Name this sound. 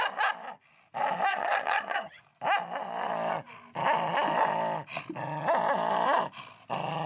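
dog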